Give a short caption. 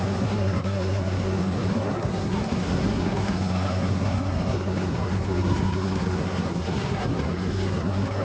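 Propellers and motors of a small remote-controlled aircraft spinning, a steady, even whirring hum that holds one pitch throughout.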